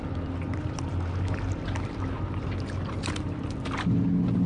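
A steady low motor drone, growing clearly louder about four seconds in, with a few sharp clicks over it.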